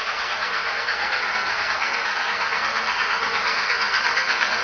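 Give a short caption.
Steam locomotive approaching through a cutting, its running noise growing steadily louder the whole time as it comes closer.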